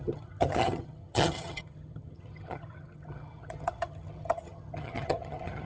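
Thick blended strawberry milk tea poured from a plastic blender jug into a plastic cup, with two louder noises about half a second in and light clicks and knocks of the jug and spoon after.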